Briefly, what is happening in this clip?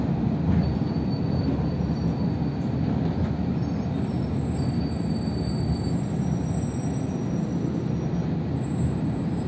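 Inside a moving city bus: a steady low rumble of engine and road.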